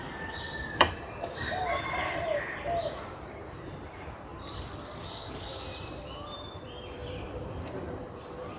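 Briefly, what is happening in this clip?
Several wild birds calling together.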